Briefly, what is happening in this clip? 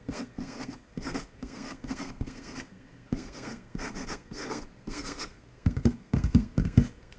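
Fingertip scratching and tracing over the printed surface of a cardboard box.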